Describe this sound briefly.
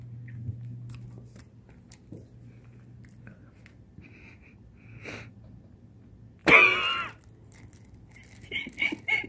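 A beagle licking and chewing at a crinkly plastic honey bun wrapper, giving soft scattered crinkles and small clicks.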